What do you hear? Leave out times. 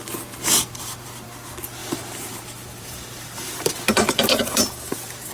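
Glove lace being pulled through the lace holes of a leather baseball glove while the glove is handled: scattered short rubbing and scraping strokes.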